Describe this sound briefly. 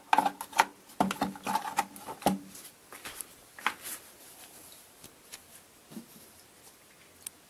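Scattered clicks, knocks and short scrapes of plastic and metal parts of a Wiatka washing machine being handled.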